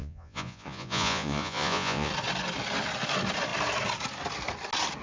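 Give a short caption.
Plastic snow shovel scraping snow along a wooden railing.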